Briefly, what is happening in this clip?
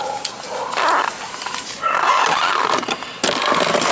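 Paper towel rustling and crumpling in irregular bursts as it wipes oil from around an engine drain plug.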